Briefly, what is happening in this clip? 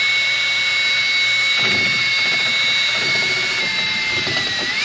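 Cordless drill spinning a paddle mixer through epoxy resin in a plastic bucket, mixing in pigment powder. The motor whine holds steady.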